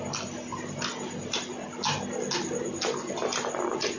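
Wet eating sounds of kadhi and rice being chewed and squished by hand: irregular sharp smacking clicks, roughly two a second, over a faint steady high whine.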